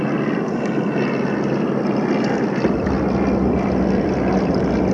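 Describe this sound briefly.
Steady wind and water noise at sea around a kayak: wind on the microphone and small waves lapping at the hull.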